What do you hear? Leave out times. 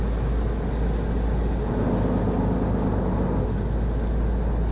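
Khlong Saen Saep express boat's diesel engine running with water churning along the hull.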